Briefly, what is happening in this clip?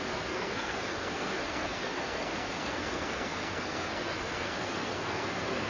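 Steady rush of falling water, an even hiss that does not change.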